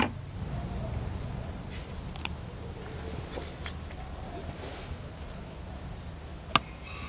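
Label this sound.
brass blank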